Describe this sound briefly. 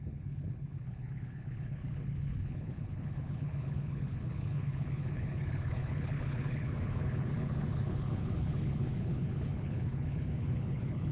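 A diesel freight train approaching and passing.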